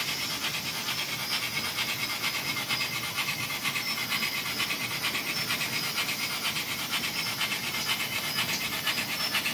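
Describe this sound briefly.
Sound system of an MTH model four-truck Shay steam locomotive, giving a rapid, steady chuffing with hiss as the train runs.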